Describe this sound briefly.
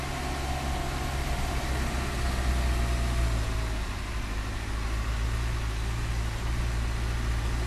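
Game-drive vehicle engine running as it drives along, its low note shifting a few times.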